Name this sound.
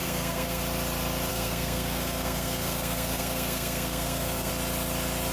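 pressure washer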